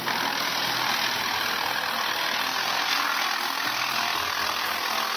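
Tow-behind wood chipper running and chewing up bamboo poles: a loud, steady mechanical noise without breaks.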